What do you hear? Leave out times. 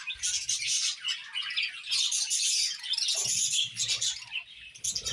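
A flock of budgerigars chattering and chirping without pause, with bursts of wing flapping as they scramble in a bunch of leaves.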